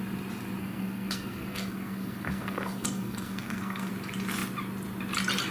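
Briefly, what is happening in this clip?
A man drinking water from a large plastic bottle, with soft gulps and liquid sounds.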